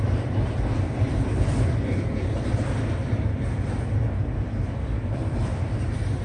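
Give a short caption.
Autorack freight cars rolling past at a grade crossing: a steady low rumble of steel wheels on rail, with occasional faint clicks.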